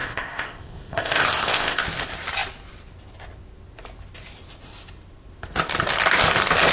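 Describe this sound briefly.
Plastic packaging crinkling and rustling as hands open printed plastic pouches and unpack small accessories. It comes in irregular bursts with short quiet gaps between them.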